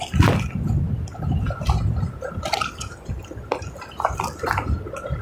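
Handling noise from fishing tackle on grass: scattered small clicks and knocks, with a louder knock about half a second in, over a low uneven rumble.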